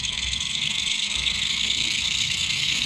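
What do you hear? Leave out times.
ESU sound decoder of an N-scale Alco FA diesel model locomotive, heard through its tiny speaker.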